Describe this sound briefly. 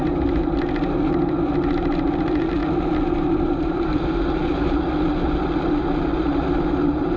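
Steady riding noise on a GoPro carried on a moving bicycle: a continuous rushing hum that keeps on without a break.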